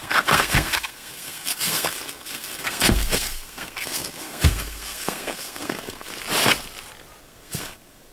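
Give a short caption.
Wooden pallets being set down and knocked into place on the ground.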